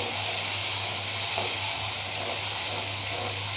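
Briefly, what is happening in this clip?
Tomato puree and onions sizzling steadily in hot oil in a non-stick kadhai, stirred with a wooden spatula, over a low steady hum.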